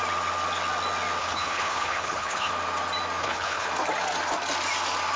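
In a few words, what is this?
bus engine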